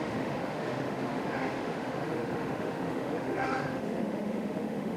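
Steady outdoor street ambience picked up by an old camcorder's built-in microphone, a constant noisy hiss. About three seconds in comes a short high-pitched call, with a fainter one about a second in.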